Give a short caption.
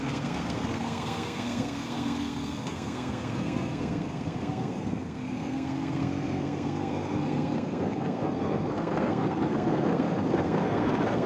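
Vespa PX scooter fitted with a Suzuki Nex automatic four-stroke engine pulling away and accelerating.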